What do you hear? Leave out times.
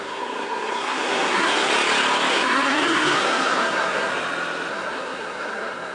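A car driving past.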